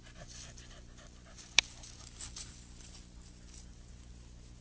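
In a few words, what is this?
panting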